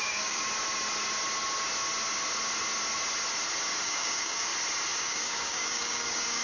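Countertop blender motor running at full speed, a loud steady whir, switched off near the end.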